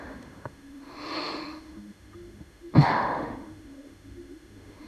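A person breathing heavily with two noisy breaths. The second, about three seconds in, starts sharply and is the loudest, like a sniff or snort.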